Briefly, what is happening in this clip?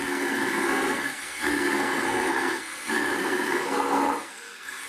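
Yato YT-82120 SDS Plus rotary hammer with an 8 mm bit drilling into a concrete block.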